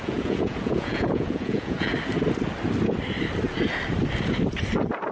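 Strong wind buffeting the phone's microphone: a loud, gusty low rumble that drops away suddenly near the end.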